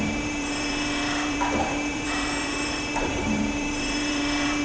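BMT AH 1000 hydraulic surface grinder running: a steady hum with a thin high whine, and a few faint scratchy sounds.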